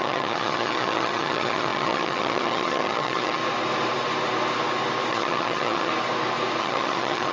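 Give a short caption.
Steady drone of a vent hood's exhaust fan, a hum with a few steady tones in it, with faint scrubbing of a solvent-soaked cotton pad over a copper circuit board.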